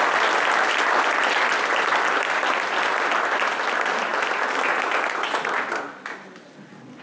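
Audience applauding, a dense clatter of many hands clapping that thins out and dies away about five and a half seconds in.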